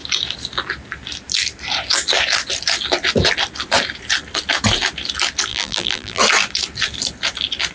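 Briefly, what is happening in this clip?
Close-miked chewing of a handful of curry rice with raw bean sprouts: a steady stream of crunchy, wet mouth clicks.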